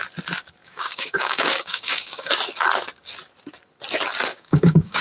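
Plastic wrapping on a box of sports cards being torn open and crinkled, in quick, irregular crackles, with a short low thump near the end.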